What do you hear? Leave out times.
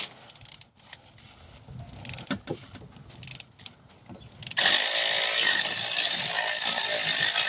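Power ratchet with a long extension spinning out a lower mounting bolt of a Honda CR-V's AC compressor.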